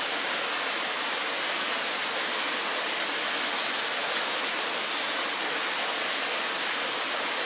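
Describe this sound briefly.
Kirowa Woda mountain stream rushing steadily over stones and gravel in a shallow riffle, an even, unbroken rush of water.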